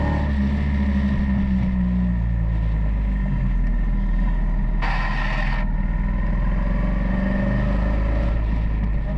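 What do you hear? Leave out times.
Motorcycle engine running on the move, its pitch rising and falling as the throttle opens and closes through the bends.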